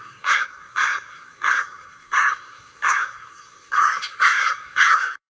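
A crow cawing about nine times in a steady series, each caw rising and falling in pitch, stopping abruptly near the end.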